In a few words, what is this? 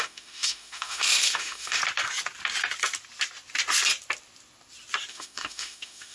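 paper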